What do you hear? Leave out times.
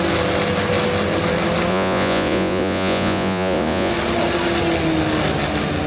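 Several four-cylinder demolition derby cars running hard together, their engines revving up and down over a dense wash of noise.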